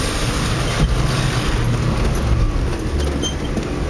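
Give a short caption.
Vauxhall Frontera Sport's engine running hard under load as the 4x4 climbs a steep bank out of a muddy pit, heard from inside the cab, with mud spattering against the windscreen.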